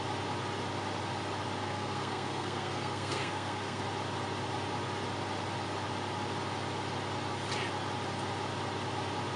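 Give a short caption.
Steady low hum and hiss of room noise.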